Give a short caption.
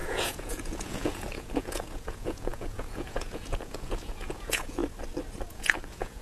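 Close-miked biting and chewing of a chocolate hazelnut mille crêpe cake, wet mouth sounds with crunching from the hazelnut pieces.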